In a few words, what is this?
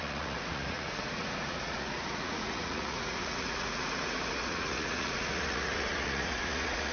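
road traffic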